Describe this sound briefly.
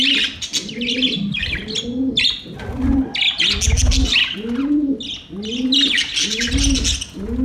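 A flock of budgerigars chirping and warbling in bursts of busy high chatter.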